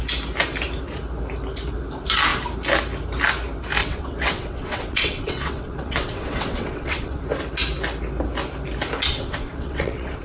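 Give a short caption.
Close-up eating sounds: two people chewing and biting boiled pork offal and raw vegetables eaten by hand.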